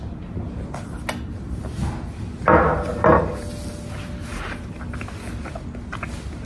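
A white ceramic bowl set down on a hard surface: two sharp knocks about half a second apart, the second leaving a short ringing tone.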